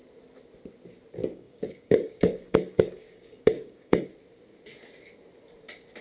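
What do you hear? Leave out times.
Grip tape being worked onto a wooden skateboard deck.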